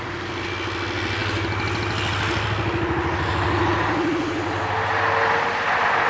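City bus engine running as the bus drives past, a steady low rumble over road noise, with a faint whine that rises slightly in pitch over the last couple of seconds.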